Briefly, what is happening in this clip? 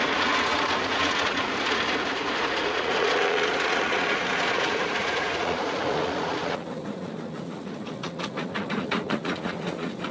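Automatic car wash heard from inside the car: water jets and wash brushes beating on the bodywork and windows, a steady loud rush with a rapid clatter.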